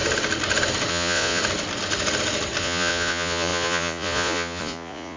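Industrial lockstitch sewing machine running steadily, stitching a seam through two layers of fabric with a fast, even rhythm. It stops about four and a half seconds in, and a single sharp click follows near the end.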